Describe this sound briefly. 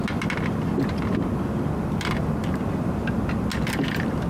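Scattered light plastic clicks and taps as quadcopter drones are handled and set against hard plastic cases.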